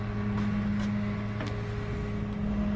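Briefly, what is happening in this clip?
Rollback tow truck's engine running at a steady idle, a constant low hum, with a few light clicks and knocks over it.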